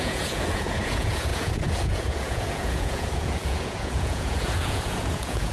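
Wind rumbling on the microphone, with stronger gusts about one and a half seconds in, over a steady rush of moving water.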